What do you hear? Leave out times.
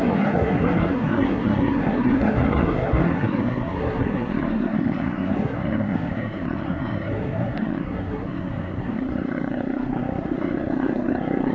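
Honda CRF250L's single-cylinder engine running at a steady cruise on a gravel road.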